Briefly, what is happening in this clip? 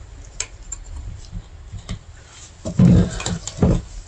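Handling clatter of a stick blender and spatula in a small plastic measuring cup of soap batter.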